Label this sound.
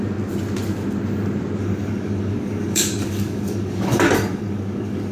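wire cutters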